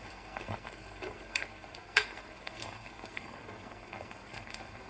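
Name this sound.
boiling water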